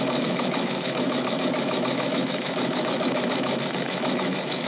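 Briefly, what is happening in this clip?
Teleprinter printing.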